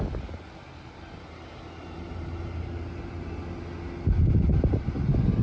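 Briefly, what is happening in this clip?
Electric retro table fan running, its airflow buffeting the microphone in gusty low rumbles.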